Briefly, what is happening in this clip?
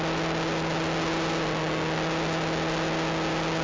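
Electric motor and propeller of a HobbyKing SkyEye FPV plane in flight, picked up by its onboard camera: a loud, steady droning whine.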